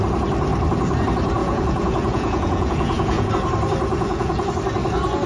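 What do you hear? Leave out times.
Piston air compressor for spray painting, running steadily with a fast, even pulse.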